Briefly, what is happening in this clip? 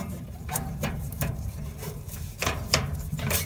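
Handling noise as a dryer drive belt is looped around the idler pulley and motor shaft.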